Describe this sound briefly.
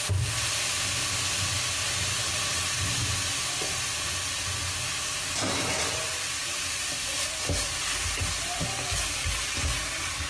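Beef sizzling as it stir-fries in a stainless steel pot, stirred with a wooden spatula that knocks and scrapes against the pot.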